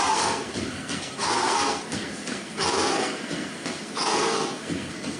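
A man breathing out hard in a steady rhythm, five sharp exhalations about a second and a half apart, as he shadowboxes: the forced breath a boxer lets out with his punches.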